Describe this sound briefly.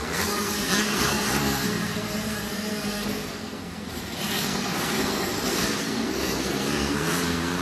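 Several small youth motocross bikes running and revving on an indoor dirt track, their engine notes rising and falling as they accelerate and back off.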